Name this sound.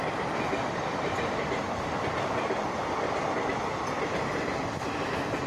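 train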